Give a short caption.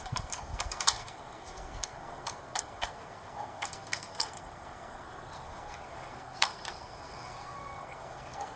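Hand tools being handled: screwdrivers clicking and clinking against each other as they are picked up and laid down.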